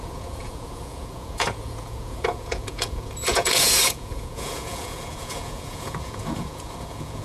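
Scattered clicks and metal taps of a hand tool working the valve cover bolts on a Honda Accord engine, with a short rattling burst about three seconds in; quiet between the strokes.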